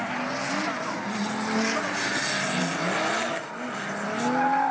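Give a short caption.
Drift cars sliding sideways with tyres screeching, their engines revving up and down in overlapping rising and falling notes as they are held at high revs through the corners.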